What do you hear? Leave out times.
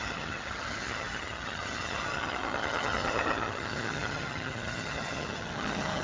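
NJ Transit multilevel push-pull train passing close by: steel wheels rumbling and clattering on the rails, with a thin high wheel squeal.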